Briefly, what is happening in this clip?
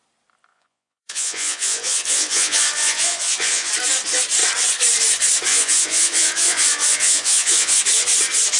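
Hand sanding block with sandpaper scraped rapidly back and forth over a primed steel car roof, block-sanding the primer and filler flat.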